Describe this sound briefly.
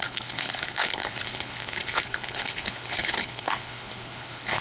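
Foil wrapper of a football trading card pack being torn open and crinkled by hand, in irregular crackling bursts.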